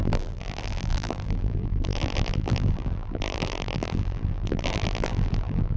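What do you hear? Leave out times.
New Year's Eve fireworks and firecrackers going off all around: many sharp bangs at irregular intervals.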